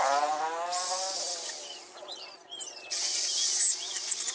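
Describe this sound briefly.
Corded electric drill boring into a thick wooden slab.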